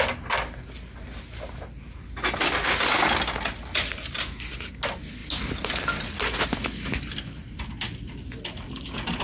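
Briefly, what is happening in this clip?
Irregular clicks, clacks and knocks of the HP LaserJet printer's plastic rear door and covers being handled and fitted into place, with a screwdriver set down on the bench.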